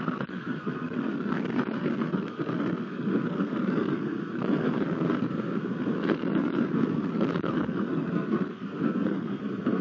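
Steady, loud rush of rain and wind on an outdoor camera's microphone, swelling and easing slightly.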